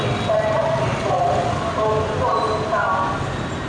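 Street traffic with motorbike engines running past under a steady low rumble, and people's voices talking throughout.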